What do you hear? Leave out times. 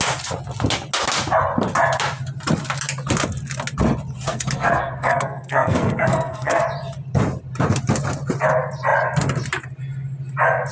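A dog barking in repeated short runs, over sharp knocks and clatter on corrugated metal roofing and a steady low hum.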